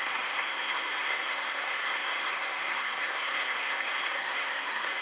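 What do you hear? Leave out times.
Small electric mini chopper (push-top food processor) running steadily with a motor whine, blending chicken and canned food into a wet puree.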